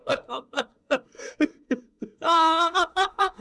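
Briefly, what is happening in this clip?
A man's voice sobbing and crying out in short, rhythmic gasping bursts.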